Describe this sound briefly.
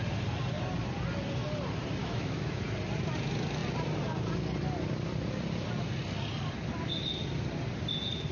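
Large diesel tour buses idling with a steady low rumble, amid street traffic and people talking.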